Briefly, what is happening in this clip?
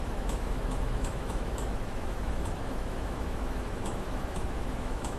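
Computer mouse's left button clicking as it is pressed and released for each stroke of hand-drawn letters. About a dozen faint, irregularly spaced clicks.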